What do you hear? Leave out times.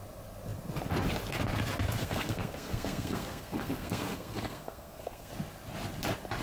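Cat pouncing on a bed after a wand toy.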